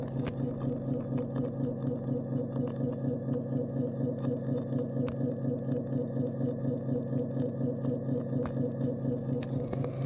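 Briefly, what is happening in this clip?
Simulated diesel engine idling from the sound unit of a 1/14-scale Fury Bear IVECO RC dump truck.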